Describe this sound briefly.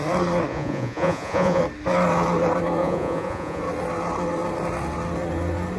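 Vacuum cleaner running, its hose nozzle worked over a car's floor, with a steady whine that wavers in pitch and dips briefly a few times.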